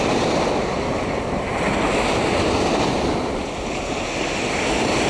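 Surf breaking on a sandy beach and washing up the sand, swelling at the start, again about halfway through and once more near the end, with wind buffeting the microphone.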